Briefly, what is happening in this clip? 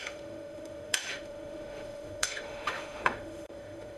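Metal serving utensils clinking and tapping against a china plate and a glass bowl as salad is served: a series of sharp, irregular clinks over a steady hum.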